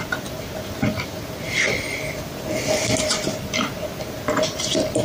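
A handful of light plastic clicks and taps, spaced irregularly about a second apart, as the parts of a gamepad's plastic shell are handled and fitted back together during reassembly.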